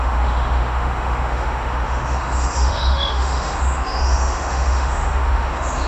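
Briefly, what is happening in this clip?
Small woodland birds chirping and singing, with short, high calls scattered throughout, over a faint steady low rumble of background noise.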